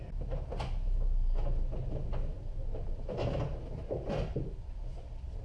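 Plastic interior trim panel of a 3rd gen Toyota 4Runner tailgate being pushed up and worked off the door: plastic knocking and rubbing, with a sharp knock about half a second in and a cluster of knocks midway through.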